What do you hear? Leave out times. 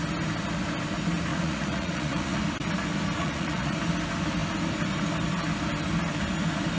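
Steady low hum of laboratory equipment running, unchanging throughout.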